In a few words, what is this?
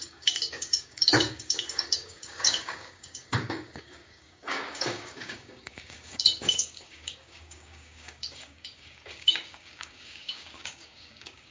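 kitchen utensils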